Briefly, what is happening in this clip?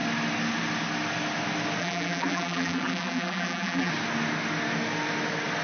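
10 kVA offline UPS inverter running: a steady electrical hum with several held tones under an even whir from its cooling fan.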